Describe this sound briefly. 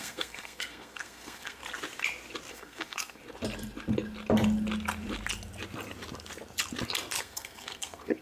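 Close-miked eating of fufu and oxtail pepper soup: chewing with wet mouth clicks and smacks.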